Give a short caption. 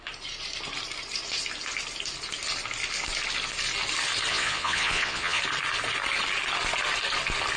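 Sliced onions and dried red chillies frying in oil in a kadai, a faint sizzle.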